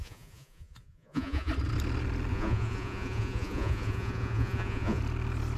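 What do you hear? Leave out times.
Ski-Doo Expedition Xtreme snowmobile engine running while riding along a trail.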